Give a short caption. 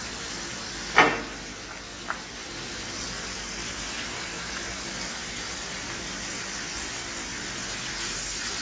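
Chopped bacon sizzling steadily in hot olive oil in a stainless steel frying pan as it sautes, stirred with a wooden spoon. A few sharp knocks sound as it is stirred.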